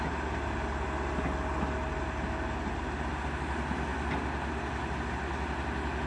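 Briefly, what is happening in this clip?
Tata Hitachi 200 excavator's diesel engine running steadily under load as the machine crawls backward off a trailer on its steel tracks. Sharp clanks come now and then.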